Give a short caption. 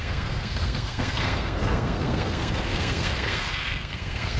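Wind rumbling on the microphone of a camera carried by a downhill skier, with surges of hiss from the skis scraping over packed, groomed snow that rise and fall with the turns.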